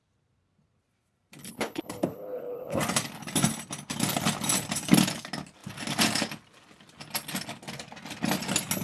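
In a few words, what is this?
hand tools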